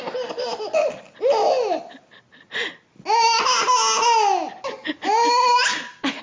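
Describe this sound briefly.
Six-month-old baby laughing with high-pitched squeals in several bursts.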